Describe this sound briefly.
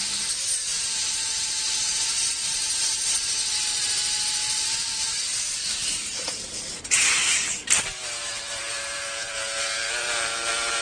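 A small angle grinder's wheel grinds a steel plate.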